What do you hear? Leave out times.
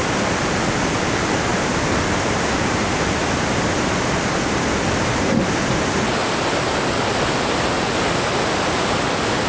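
Waterfall rushing steadily, an even roar of falling water.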